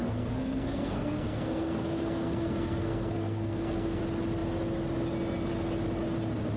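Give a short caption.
Volvo B7TL double-decker bus's engine cooling fan giving a steady wailing, hoovering whine over the diesel engine's rumble.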